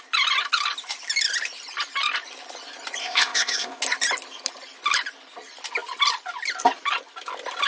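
High-pitched chirps and squeaks, many short calls in quick succession.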